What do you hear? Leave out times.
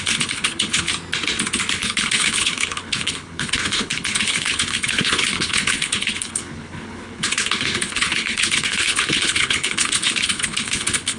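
Fast typing on a Havit HV-KB366L mechanical gaming keyboard: a dense, uneven stream of key clicks.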